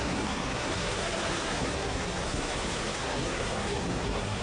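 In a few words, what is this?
ocean surf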